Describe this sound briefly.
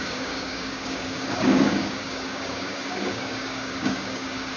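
Steady electric-motor hum of radio-controlled construction machines.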